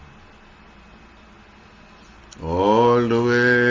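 A man singing a gospel chorus solo, with no accompaniment: a pause of about two and a half seconds with only faint hiss, then his voice comes in on a long, steadily held note.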